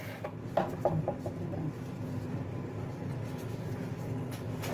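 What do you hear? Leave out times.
Food preparation on a wooden chopping board, with a kitchen knife and cabbage leaves being handled.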